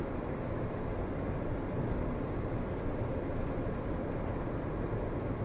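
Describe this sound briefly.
Alfa Romeo 156 driving at a steady pace, its engine and road noise heard from inside the cabin as a steady, even rumble.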